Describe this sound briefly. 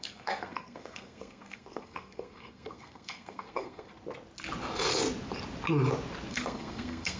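Close-miked chewing of food, with many wet mouth clicks and smacks in an irregular run.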